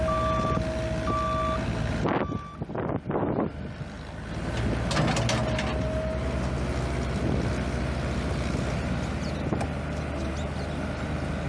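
Komatsu S4D95L-1 four-cylinder diesel of a compact excavator running, while its warning beeper sounds about once a second until roughly two seconds in. The engine then runs on alone, with a few short rushes of noise.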